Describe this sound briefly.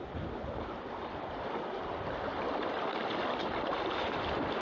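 Shallow forest stream rushing over rocks, with the splashes and scuffs of a runner's feet wading through it and a few sharp knocks.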